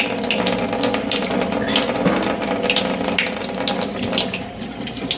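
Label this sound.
faucet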